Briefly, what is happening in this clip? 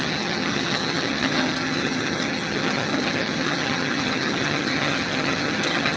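Excavator-mounted rotary drum cutter grinding into rock: a steady, dense mechanical noise from the spinning pick-studded head and the machine driving it.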